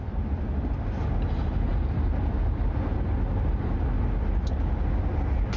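Steady road and engine rumble inside the cabin of a moving car at highway speed.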